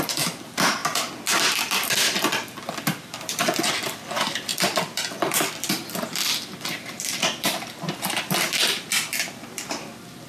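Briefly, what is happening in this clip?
Plastic packaging of a diecast model car being worked open by hand and with a small tool: irregular clicks, scrapes and crinkles.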